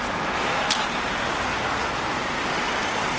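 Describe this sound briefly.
Steady city street traffic noise.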